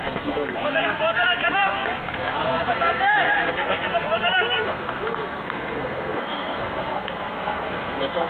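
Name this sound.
players' voices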